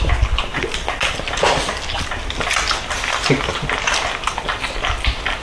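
Dogs licking and chewing cake crumbs off a hardwood floor: scattered faint clicks and smacks.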